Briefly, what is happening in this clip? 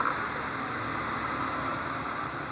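A steady background hiss.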